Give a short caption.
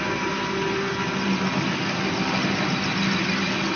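Roco TT-scale model train, double-headed, running along the track: a steady hum from the locomotive motors and rolling wheels, with a high hiss over it.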